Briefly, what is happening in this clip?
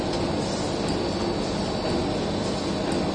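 Servo-driven plastic bag cutting and bottom-sealing machine running continuously, a steady mechanical drone with a constant low hum and light scattered ticks.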